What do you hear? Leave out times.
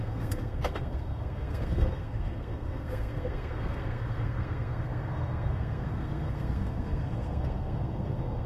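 Mercedes-Benz Actros truck heard from inside the cab on a steep downhill run: a steady low engine and road rumble.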